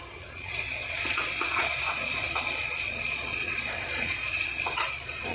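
Onions frying in oil in a pan sizzle, getting louder about half a second in as lumps of ground masala paste are dropped into the hot oil, with a few light knocks of utensils.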